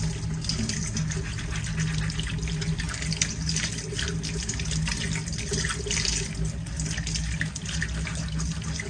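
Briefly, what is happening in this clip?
Kitchen tap running into a steel colander of mussels and cockles in a stainless steel sink as the shells are rinsed.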